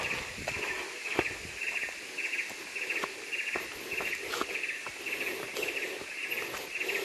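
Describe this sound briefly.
Fairly quiet forest ambience: wildlife calling in a steady, fast-pulsing high chorus throughout, with scattered soft clicks and crunches of footsteps on leaf litter.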